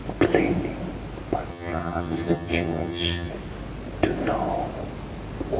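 A man whispering, faint and breathy, in short phrases with pauses between them; the words are not made out.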